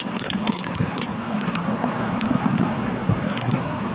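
A sauce bottle's seal being bitten and torn off with the teeth: a quick run of sharp crackles and clicks in the first second or so, then a few scattered ticks.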